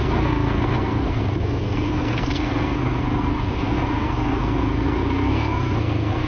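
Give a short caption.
Royal Enfield Himalayan's 411 cc single-cylinder engine running at a steady, even pace while the bike is ridden along a rough gravel trail.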